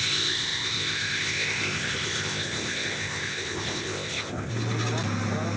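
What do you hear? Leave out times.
A belt-driven wood-sawing machine running steadily while a block of wood is cut, with a whine that rises and falls in pitch.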